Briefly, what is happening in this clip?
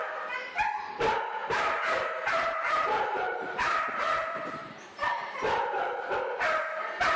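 A dog whining and yipping in a small tiled room: high cries, one after another with only short breaks.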